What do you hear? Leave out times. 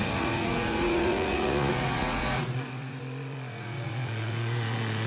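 Turbocharged LS V8 pickup engine running on a chassis dyno.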